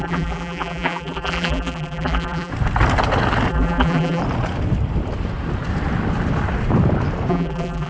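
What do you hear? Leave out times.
Wind noise on the microphone of a mountain bike descending a dirt singletrack, over the steady rumble of the tyres rolling on the dirt, with scattered small knocks from the bike over the ground.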